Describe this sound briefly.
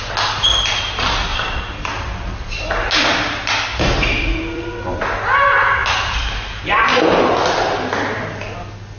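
Table tennis rallies: the celluloid ball clicking sharply off the bats and the table in quick runs of hits, with heavy thumps of feet on the floor. Between points there are short shouts and voices.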